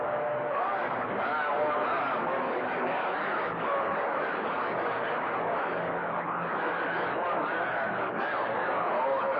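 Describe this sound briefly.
CB radio receiving channel 28 skip: a dense, noisy wash of garbled, overlapping transmissions from distant stations.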